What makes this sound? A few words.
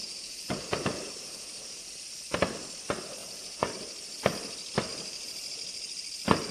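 fireworks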